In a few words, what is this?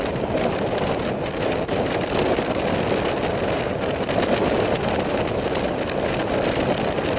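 motorcycle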